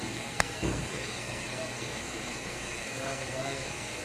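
Steady machinery hum and hiss from dry-cleaning equipment, with one sharp click just after half a second in and a soft knock about a second in.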